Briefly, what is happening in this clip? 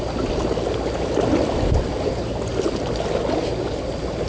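Seawater sloshing and lapping continuously.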